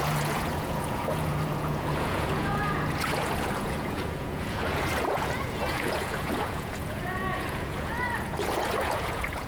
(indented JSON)
{
  "title": "海子口漁港, Hsiao Liouciou Island - Waves and tides",
  "date": "2014-11-01 14:04:00",
  "description": "Waves and tides\nZoom H2n MS +XY",
  "latitude": "22.32",
  "longitude": "120.36",
  "altitude": "8",
  "timezone": "Asia/Taipei"
}